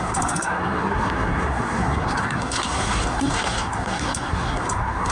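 River water rushing steadily, with scattered small clicks and ticks over it and a brief fast rattle of clicks just after the start.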